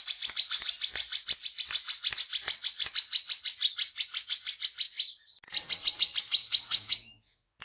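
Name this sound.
sunbird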